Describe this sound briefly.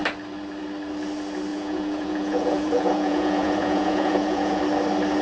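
Güde GMD 400 mini metal lathe running at low speed with a steady motor and gear hum while a parting tool cuts a groove into a steel threaded stud.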